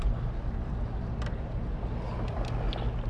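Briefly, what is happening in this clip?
A few light clicks of metal parts being handled as a high-pressure fuel pump is fitted by hand onto an engine, over a steady low background rumble.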